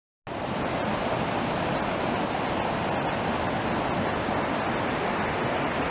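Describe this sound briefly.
Small mountain creek rushing over rocks and fallen logs.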